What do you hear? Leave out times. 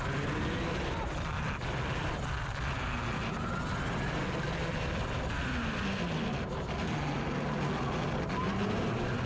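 Onboard sound of a Maurer Spike coaster car running along its track: wind rushing over the microphone, with the car's electric drive whining underneath, its pitch rising and falling as the car speeds up and slows.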